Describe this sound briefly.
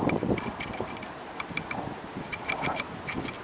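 Knife whittling a birch stick into a bow-drill spindle: irregular scraping strokes with sharp clicks as the shavings come off.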